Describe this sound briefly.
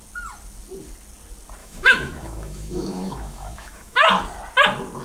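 Newfoundland dogs barking and growling in rough play.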